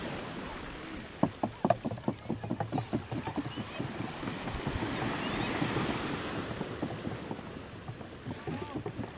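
Small waves washing in the shallows, with a quick run of sharp slaps starting about one and a half seconds in and thinning out over about three seconds.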